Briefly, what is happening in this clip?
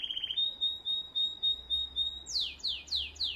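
Spanish Timbrado canary singing.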